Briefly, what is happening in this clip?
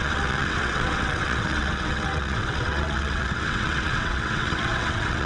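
De Havilland Tiger Moth biplane in flight: its inverted four-cylinder engine runs steadily under a heavy rush of wind over the wing-mounted camera.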